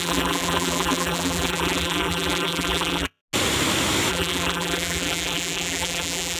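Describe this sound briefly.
A paddy thresher running steadily: a constant drone of its engine and drum, with a rushing noise of straw and chaff being blown out.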